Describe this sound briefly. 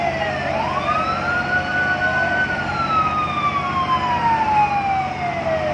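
Several fire truck sirens wailing at once, their rising and falling tones overlapping and out of step, over a steady tone and a low engine rumble.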